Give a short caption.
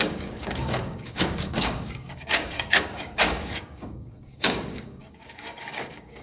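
Edible-nest swiftlets chattering and clicking in dense runs.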